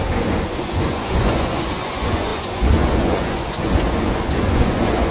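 Beriev Be-200 amphibious aircraft's hull running on the sea just after touching down, heard inside the cockpit: a loud, dense rush of water against the hull, with uneven low thumps as it rides over the waves.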